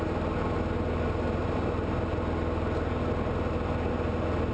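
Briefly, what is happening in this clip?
Diamond DA40CS light aircraft in flight, heard from inside the cockpit: its four-cylinder Lycoming engine and constant-speed propeller running steadily at cruise-climb power.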